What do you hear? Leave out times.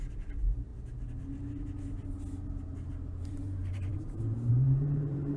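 A truck engine driving by.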